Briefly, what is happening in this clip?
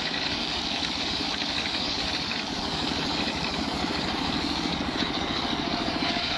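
Homemade engine-driven circular saw bench running steadily as it rips a teak log lengthwise.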